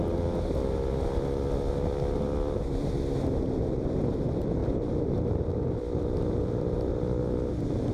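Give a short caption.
KTM Duke motorcycle being ridden with its exhaust baffle removed, running louder than stock.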